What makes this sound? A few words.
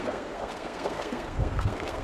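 river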